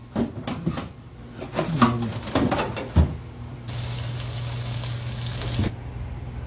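A few kitchen knocks and clatters, then, about four seconds in, pork belly and kimchi sizzling in a frying pan. The sizzle is a steady hiss that lasts about two seconds and stops abruptly.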